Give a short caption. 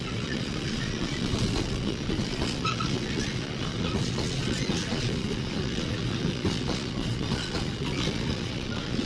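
Freight train's container flat wagons rolling past close by: a steady rumble of wheels on rail, with repeated clicks of wheels over rail joints.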